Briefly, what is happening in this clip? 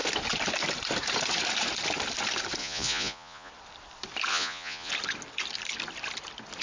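Apples tumbling into a tub of water and being sloshed about as they are washed, with irregular splashing and trickling water.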